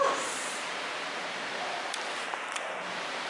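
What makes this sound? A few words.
woman's voice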